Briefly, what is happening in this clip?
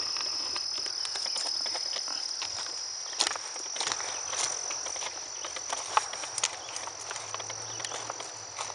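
Steady high-pitched insect chorus, with irregular footsteps and short clicks as someone walks through tall grass.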